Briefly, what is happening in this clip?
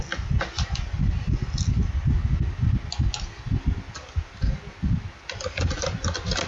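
Typing on a computer keyboard.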